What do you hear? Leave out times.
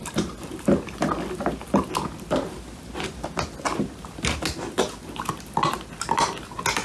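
An Old English Sheepdog puppy chewing and crunching a homemade whole-quail treat, with irregular sharp crunches as it bites down.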